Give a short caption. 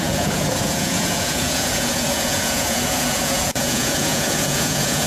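Horizontal band sawmill running, its blade cutting lengthwise through a red cedar log: a loud, steady machine whine made of many fixed tones.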